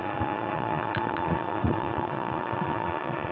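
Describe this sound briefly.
Sur-Ron X electric dirt bike cruising: a motor and drivetrain whine made of several steady tones that drift slowly in pitch with speed, over tyre and wind noise, with scattered sharp ticks.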